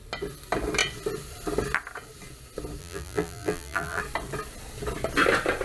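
Bacon, garlic and onion sizzling in an open pressure cooker while a spoon stirs them, scraping and knocking against the pot in irregular strokes.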